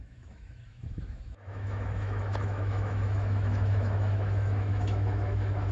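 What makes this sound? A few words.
washing machine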